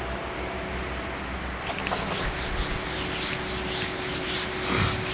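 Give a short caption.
Whiteboard marker writing being wiped off the board: an eraser or cloth rubbing back and forth.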